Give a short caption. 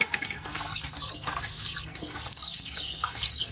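Free-ranging chickens: many short, falling chick peeps in quick succession, with a few hen clucks and occasional sharp knocks.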